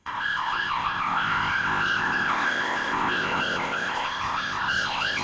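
Several British police car sirens sounding at once, fast yelp sweeps overlapping slower rising and falling wails. They cut in suddenly just after the start and stop abruptly at the end.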